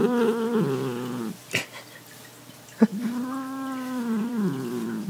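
Long-haired domestic cat growling in two long, low, drawn-out yowls, the second steady and about two seconds long, with a short click between them. The growling is the cat's protest at being brushed.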